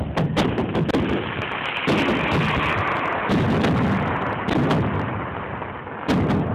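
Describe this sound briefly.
Fireworks display: aerial shells bursting one after another, with about five big loud bursts and dense crackling between them.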